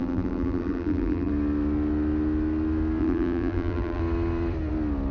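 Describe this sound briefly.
Suzuki GS500E's air-cooled parallel-twin engine through a Takkoni slip-on exhaust with its dB-killer fitted, revving up and down while riding.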